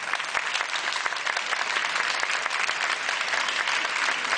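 Audience applauding steadily in a sports hall, many hands clapping at once.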